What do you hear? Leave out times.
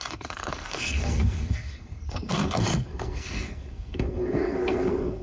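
Wooden stir stick scraping round a plastic cup while mixing thickened epoxy, the cup crinkling in gloved hands.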